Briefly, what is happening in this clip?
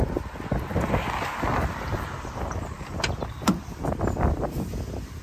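Wind buffeting the microphone as a low rumble, with a few scattered clicks and knocks.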